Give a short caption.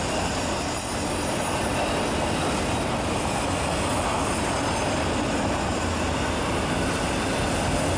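Norfolk Southern GE Dash 9-44CW diesel-electric locomotive passing close.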